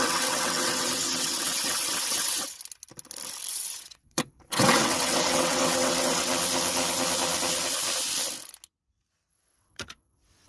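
Cordless power tool driving a 10 mm socket on an extension, spinning off the two nuts that hold the fuel filter bracket. The motor runs steadily in two long stretches of about four seconds each, with a short burst between them, then stops. A few small clicks follow near the end.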